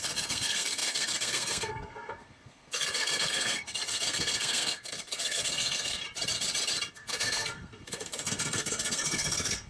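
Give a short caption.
Tool scraping and rasping against wood spinning on a large wood lathe, a continuous harsh scrape broken by many sudden short cut-offs.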